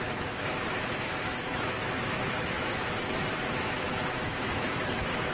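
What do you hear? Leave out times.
Fiber laser cutting machine cutting thin sheet metal: a steady, loud hiss from the cutting head's assist gas and the cut.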